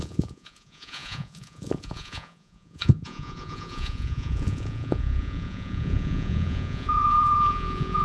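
Shovel strokes scraping and dumping soil, several short scrapes with pauses. About three and a half seconds in, a machine engine starts a steady low running sound. A high tone repeats in short dashes over it near the end.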